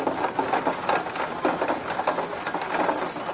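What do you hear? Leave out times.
Heavy rain falling hard: a dense, steady crackle of drops striking close by, with no thunder in it.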